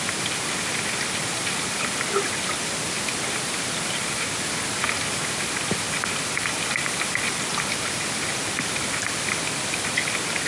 SBG, Mas Reig - Balsa
Exploración de la actividad en el fondo de la balsa de Mas Reig. Misteriosos sonidos producidos por anfibios, insectos y otros organismos.